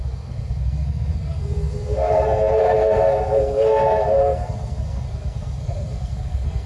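Steam locomotive whistle sounding one blast of about three seconds: one tone first, then several tones sounding together with a hiss of steam. A steady low rumble runs under it.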